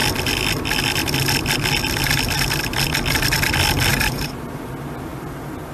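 In-cabin road and tyre noise of a Honda Freed Hybrid driving at about 45 km/h, a steady low rumble. Over it comes a loud hiss with rapid crackles, which stops suddenly about four seconds in.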